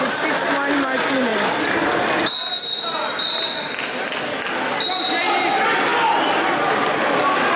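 Coaches and spectators calling out in a gymnasium during a high-school wrestling bout, with scattered thuds of feet on the mat. A shrill high tone cuts through twice, for about a second a little before the middle and briefly again a couple of seconds later.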